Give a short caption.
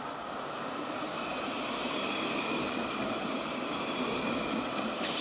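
Alstom Citadis tram running up to a stop on its rails, growing steadily louder as it comes close.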